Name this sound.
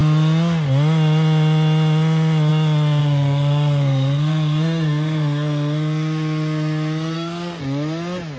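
chainsaw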